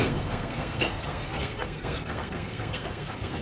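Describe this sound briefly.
Narrow-gauge train running with wheel clicks.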